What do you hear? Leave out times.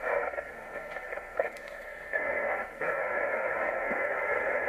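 Kenwood TS-940 HF transceiver's speaker putting out receiver band noise, a hiss that cuts in and out unevenly as a board connector is wiggled.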